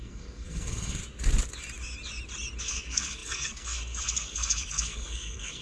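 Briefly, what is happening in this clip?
American robin nestlings begging at the nest: a dense run of rapid, high, thin chirps while a parent robin is there to feed them.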